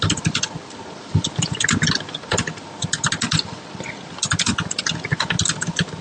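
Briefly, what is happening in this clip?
Computer keyboard typing: quiet, quick keystroke clicks in irregular runs with short pauses between them.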